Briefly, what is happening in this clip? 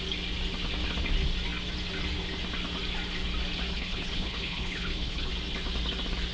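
Steady hiss like running water over a low steady hum, with a few faint small clicks.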